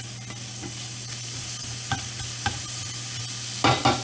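Sliced onions and cumin seeds sizzling in oil in a nonstick frying pan while being stirred, with a few light clicks of the utensil against the pan. Near the end come two sharp knocks, the loudest sounds.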